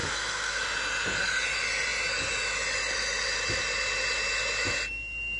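Compressed air hissing steadily out of a firefighter's breathing-apparatus face mask held over a cat to give it air; the hiss cuts off abruptly about four and a half seconds in.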